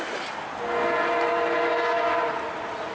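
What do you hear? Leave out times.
A Metro-North train's air horn sounds a chord of several notes in a string of long and short blasts, the warning for a road grade crossing.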